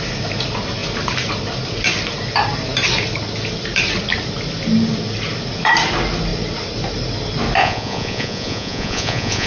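A steel ladle stirring a thick curry gravy in a steel kadhai, with scattered clinks and scrapes of the ladle against the pan every second or so.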